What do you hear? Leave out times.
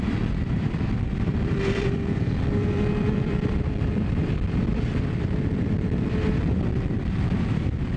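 Heavy wind rushing over a sport bike's microphone at highway speed, with the bike's engine running underneath, its tone rising slowly as it accelerates. A few short louder rushes of noise come through, about five in all.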